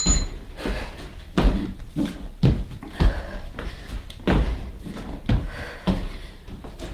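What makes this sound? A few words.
body landing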